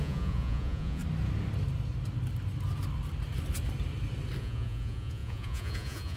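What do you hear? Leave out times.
A steady low rumble, like an engine running.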